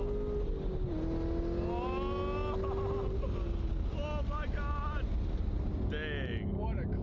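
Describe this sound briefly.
Supercharged 6.2-litre V8 of a 1,000 hp Hennessey Exorcist Camaro ZL1 1LE, with headers and straight-pipe exhaust, at full throttle from inside the cabin.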